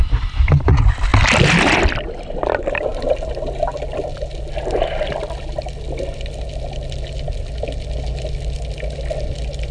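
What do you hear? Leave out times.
Underwater camera plunged into the sea.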